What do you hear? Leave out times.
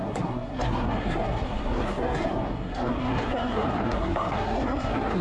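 Large plastic communal wheelie bin being wheeled over block paving, its castors and body rattling in a continuous clatter with frequent small knocks.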